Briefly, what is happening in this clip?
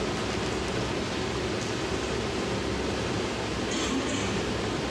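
Steady low hiss of room tone.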